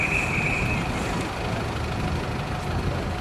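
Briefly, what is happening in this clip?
Steady city road traffic, cars and taxis passing.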